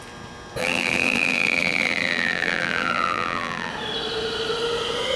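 JR West 223 series electric multiple unit starting to pull away. About half a second in, its traction inverter and motors cut in with a sudden loud whine that falls in pitch. Near the middle a second tone begins rising from low as the train gathers speed.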